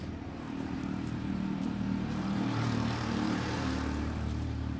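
A motor vehicle passing on the road. Its engine hum and road noise grow louder to a peak about three seconds in, then ease off.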